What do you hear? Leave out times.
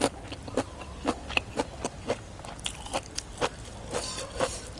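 Close-up crunching and chewing of crisp raw vegetables.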